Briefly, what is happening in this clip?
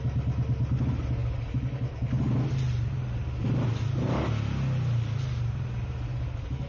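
Royal Enfield Bullet's single-cylinder engine idling steadily through a wild boar aftermarket silencer, a deep, heavy exhaust throb. A dog barks at it repeatedly, in short single barks spread over the whole stretch.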